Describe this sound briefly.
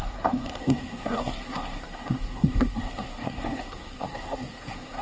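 Ocean chop slapping and knocking against the plastic hull of a Jackson Kraken fishing kayak: a string of irregular thumps over a low rumble of moving water.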